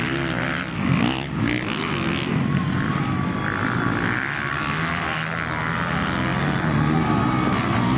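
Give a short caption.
Several motocross dirt bikes racing, their engines revving hard and falling back again and again as the riders accelerate, shift and brake through the corners and jumps.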